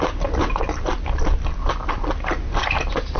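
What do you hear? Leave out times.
Close-miked chewing of mianpi (wide cold wheat noodles) mixed with cucumber and carrot strips: a dense, continuous run of quick wet mouth clicks and smacks.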